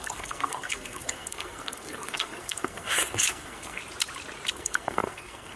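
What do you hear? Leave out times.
Close-up wet eating sounds of a person biting and chewing steamed turtle meat off the shell: many sharp smacking clicks scattered throughout.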